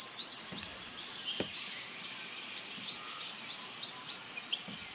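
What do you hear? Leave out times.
Morning bird chorus: many small birds chirping and twittering, with dense, high-pitched calls overlapping throughout.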